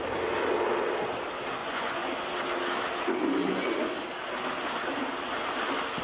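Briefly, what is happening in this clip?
Lionel O-gauge Acela model train running past close by on three-rail track.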